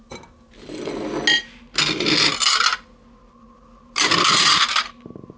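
Hand-made foley noises: a light click, then four rough, noisy scrapes or rubs, each about a second long, over a faint steady hum.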